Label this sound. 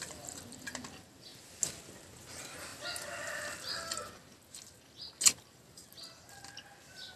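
rooster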